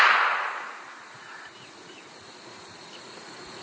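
The echo of a Ruger 10/22 .22 rifle shot dies away within the first second, leaving quiet rural air with a few faint chirps.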